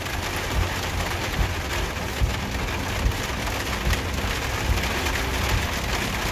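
Heavy rain drumming on a Jeep Wrangler's roof and windshield, heard from inside the cab: a steady hiss with scattered low thumps.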